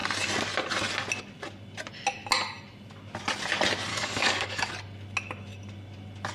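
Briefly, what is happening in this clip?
Metal balloon whisk working flour into cake batter in a glass mixing bowl, in three short bouts of scraping with the wires clinking against the glass.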